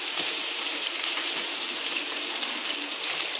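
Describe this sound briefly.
Langoustines and king prawns sizzling steadily in hot olive oil in a paella pan as they are seared.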